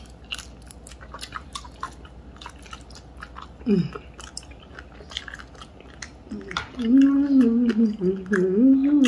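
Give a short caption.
A person chewing and biting crispy fried pig feet close to the microphone, making scattered wet mouth clicks and crunches.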